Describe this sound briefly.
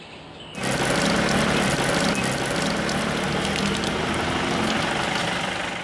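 Water running from a metal standpipe tap, splashing into cupped hands and onto paving.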